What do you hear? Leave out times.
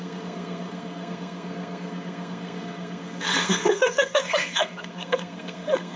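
A steady low hum.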